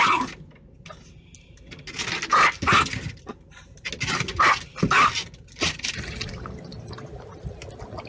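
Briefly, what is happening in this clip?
Dog noises in short, irregular bursts.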